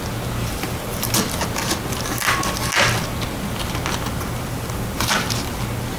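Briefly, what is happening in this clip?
Leaves being pulled and snapped off a miniature cabbage and a small knife cutting into it on a wooden board: crisp tearing and crunching snaps in scattered clusters. A faint steady low hum runs underneath.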